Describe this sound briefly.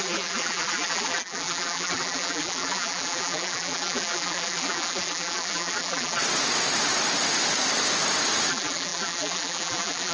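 Torrential rain mixed with hail falling hard, a loud, steady, dense hiss.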